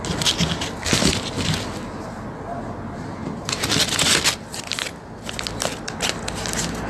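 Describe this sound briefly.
Packaging of a self rapid test kit being opened by hand: paper and plastic wrappers crinkling and tearing.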